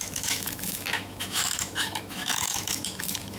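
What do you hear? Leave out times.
A knife blade shaving thin curls off a hard, dry bar of vintage soap, the flakes crackling and crunching as they break away.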